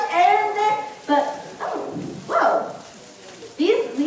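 Indistinct voices in short, broken calls and exclamations, with no clear words.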